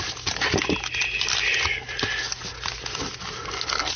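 Trading card pack wrappers crinkling and rustling as a stack of packs is handled and shuffled, with many small irregular crackles.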